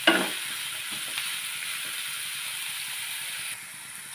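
Chopped vegetables sizzling in hot oil in a non-stick frying pan, with one spatula scrape through them about a quarter second in. The steady sizzle turns quieter near the end.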